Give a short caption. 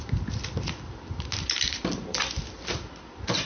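A knife slitting the plastic shrink-wrap seal on a boxed laptop, the film crackling and tearing in several short, scratchy bursts.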